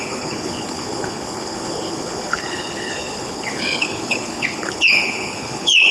osprey chirps squawks cries
Osprey in the city, chirps, squawks cries. Crickets and city BG with airplane and traffic in far distance.